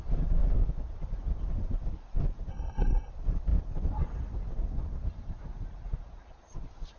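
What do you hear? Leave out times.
Wind rumbling on the microphone in irregular gusts.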